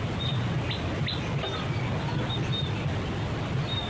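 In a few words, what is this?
animal calls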